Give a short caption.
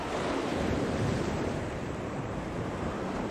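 Sea waves surging and washing over coastal rocks, with wind buffeting the microphone.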